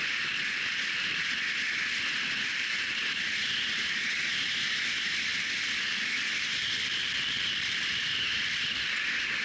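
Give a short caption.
Steady rushing wind and road noise from a motorcycle riding through traffic, picked up by a Sony HDR-AZ1 action camera's microphone, with no distinct engine note standing out.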